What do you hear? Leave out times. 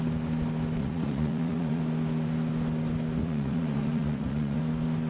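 Outboard motor of a small aluminium boat running at steady cruising speed, a constant drone heard from on board, with wind rushing over the microphone.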